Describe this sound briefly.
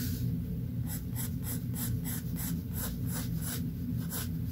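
Pencil lead scratching across drawing paper in short sketching strokes, single and in quick runs of several, faint over a low steady background hum.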